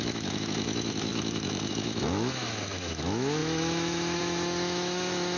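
Makita 26 cc two-stroke brush-cutter engine idling, then revved: a short rise about two seconds in, a brief dip, then a climb to high speed that is held steady. The seller reckons this engine runs fairly well.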